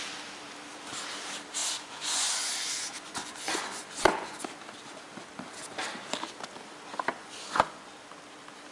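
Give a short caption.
Cardboard graphics-card box and its plastic wrapping being handled and opened: irregular rustling, rubbing and scraping, with scattered sharp taps and knocks.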